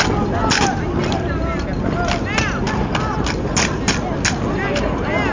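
Drill rifles being slapped, spun and caught by two cadets in a tandem armed drill routine: a run of sharp, irregular clacks, the loudest a little before half a second in and around the middle, over the murmur of spectators.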